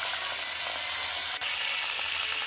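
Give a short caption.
Koi fish (climbing perch) sizzling loudly as they fry in hot oil in a wok.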